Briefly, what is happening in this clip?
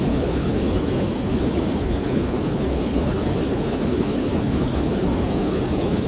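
Steady rushing outdoor noise with no clear pitch, like wind or running water.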